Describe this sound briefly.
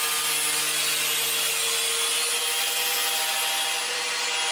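A cheap Harbor Freight angle grinder with a cut-off wheel cutting through the plastic guard of a tractor PTO shaft. It makes a steady whine with a hissing rasp, and the pitch dips a little mid-cut.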